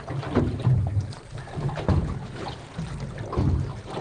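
Wind buffeting the microphone and sea water slapping against a small aluminium boat's hull, in uneven surges and knocks.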